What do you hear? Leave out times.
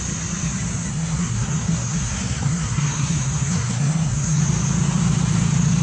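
Steady low engine rumble, like a motor vehicle running close by or passing traffic.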